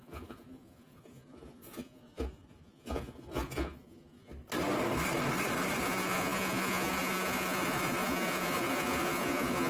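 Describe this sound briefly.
Several knocks and clicks as the plastic jar of a countertop blender is handled on its base.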